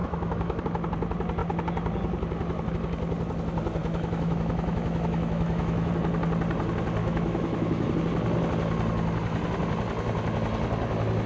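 Bell UH-1 Huey helicopter flying low: its rotor beats in a fast, steady rhythm over a constant engine hum. It grows louder to a peak about 7.5 seconds in, then eases slightly.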